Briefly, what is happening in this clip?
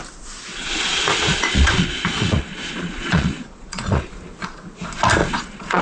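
Scattered light clicks and metal clinks from handling small metal parts and tools.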